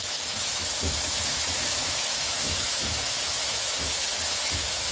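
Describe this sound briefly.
Oil sizzling steadily in a pot of frying onions, chilies and garlic as finely chopped spinach is dropped in by hand.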